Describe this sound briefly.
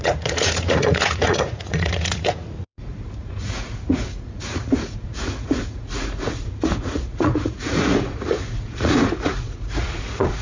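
Fluffy slime being stretched, kneaded and torn apart by hand in a bowl: dense crackling and popping as its air pockets break.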